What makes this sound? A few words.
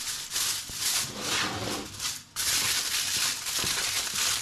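aluminium foil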